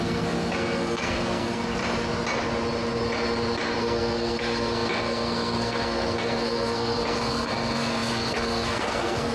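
Hyundai 105-bar, 1400-watt electric pressure washer running steadily with a hum and a high whine from its carbon-brush motor and pump, spraying shampoo through the foam bottle on its gun with a hiss. A regular knock sounds about every two-thirds of a second.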